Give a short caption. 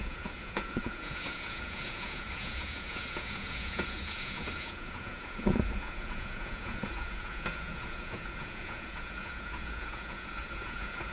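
USATC S100 class 0-6-0 tank steam locomotive running slowly on the line.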